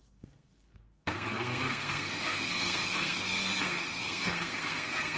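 Electric mixer grinder switching on about a second in and running steadily at full speed with a low hum and a high whine, grinding wet tomato-chilli chutney in its bullet-style jar. A few faint clicks of the jar being handled come before it starts.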